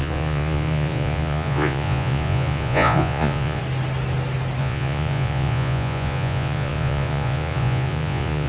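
Husky puppy giving a brief yelp in a short cluster about two and a half seconds in while playing, over a steady low hum; a single click comes just before.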